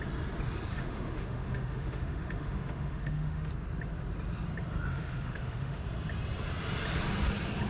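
A motorhome engine idling with a steady low rumble, heard from inside the cab, while a turn-signal indicator ticks about three times every two seconds. A brief hiss swells up near the end.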